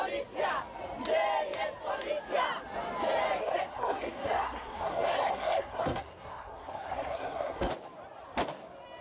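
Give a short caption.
A large crowd shouting, many voices at once and loud throughout.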